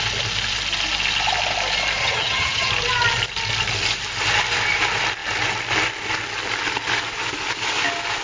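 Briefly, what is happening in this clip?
Sliced onions, tomatoes and garlic sizzling in hot oil in a metal cooking pot as a little water goes in.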